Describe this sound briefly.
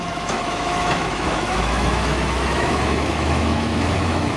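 Garbage truck's diesel engine running close by.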